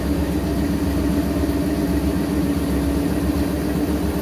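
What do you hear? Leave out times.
Hydraulic press running with a steady machine drone.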